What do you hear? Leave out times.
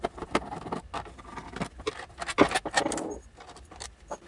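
Screws being taken out of the underside of a Sinclair QL's plastic case: a run of small, irregular clicks and scrapes from the screwdriver and loose screws.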